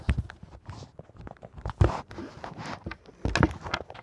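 Handling noise of a phone being fumbled: irregular knocks and rubbing against a hand and a jacket, with a sharp knock at the start, another about two seconds in and a quick cluster of knocks near the end.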